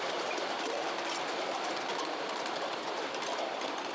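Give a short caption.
Ride-on miniature live steam locomotives running on small-scale track: a steady hiss of steam and running gear, with wheels clicking over the rail joints. The sound swells as an engine draws near.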